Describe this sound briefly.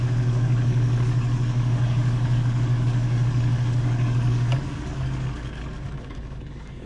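A cobbler's finishing machine running steadily with a strong low hum while a boot's sole edges are buffed to a shine.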